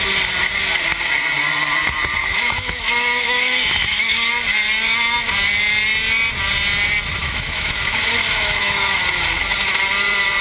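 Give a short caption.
TM K9c 125cc two-stroke shifter kart engine at racing speed, revving up and down over and over as it is driven through the gears and corners.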